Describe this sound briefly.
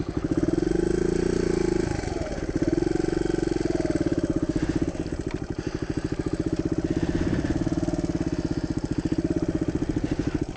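Suzuki DR200's single-cylinder four-stroke engine running under load, its note rising and falling repeatedly as the throttle opens and closes.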